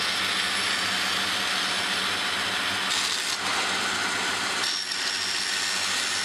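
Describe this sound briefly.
Band saw running steadily and cutting through a resin-and-fabric composite layup on a board, with a high thin whine that comes and goes during the cut.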